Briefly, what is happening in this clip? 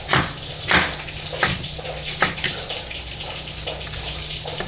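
Kitchen knife chopping carrots on a wooden cutting board.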